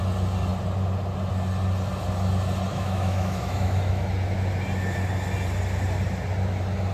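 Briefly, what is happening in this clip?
Kubota DC70 combine harvester's diesel engine running steadily as the machine tracks slowly through boggy mud.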